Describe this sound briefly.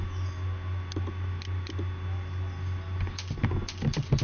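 Computer keyboard keystrokes and mouse clicks, irregular and scattered, over a steady low electrical hum.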